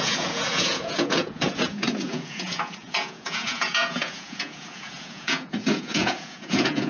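Thin titanium panels of a folding wood stove clinking and scraping as they are slotted together, with many sharp metal clicks and knocks.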